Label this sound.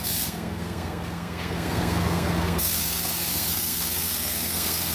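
spray gun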